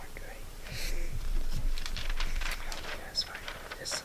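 Soft whispering, with a crackly run of small clicks and crinkles from about a second in, as from paper catalog pages being handled.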